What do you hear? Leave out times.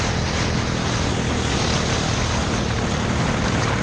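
Racing go-kart engine running hard, heard from the driver's seat, its pitch rising and falling as the kart accelerates and slows through the corners, with a steady rush of noise over it.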